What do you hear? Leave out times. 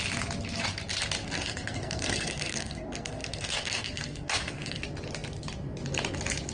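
Toy packaging being opened by hand: a plastic surprise ball and its small foil or cellophane wrappers.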